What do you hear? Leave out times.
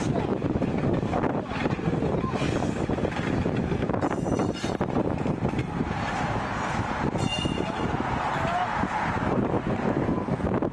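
Steady vehicle rumble with indistinct voices mixed in.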